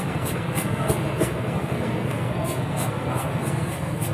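Steady low background rumble, with faint high chirps repeating about three times a second.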